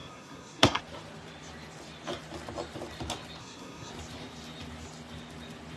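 Plastic deco mesh crinkling and crackling as it is rolled and scrunched by hand into a ruffle. There is one sharp crackle about half a second in and a few smaller ones around the middle.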